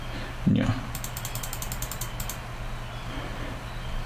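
Fast, faint, even ticking of a computer mouse scroll wheel, about ten ticks a second for just over a second, starting about a second in.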